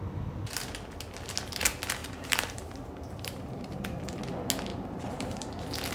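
Plastic packaging crinkling as it is handled: a stiff plastic bag holding a cleaning mitten glove, and a clear plastic sleeve. The crackles start under a second in and run on irregularly, with the sharpest ones a couple of seconds in.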